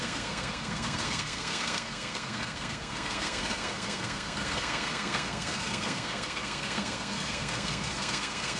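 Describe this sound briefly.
A railway ballast regulator working: its diesel engine running steadily under a dense, continuous rush of the rear broom sweeping and flinging ballast stones off the ties.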